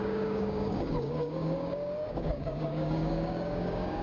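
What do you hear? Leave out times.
Mitsubishi Lancer Evo IX rally car's turbocharged 2.0-litre four-cylinder engine under hard driving, heard from inside the cabin over road and tyre noise.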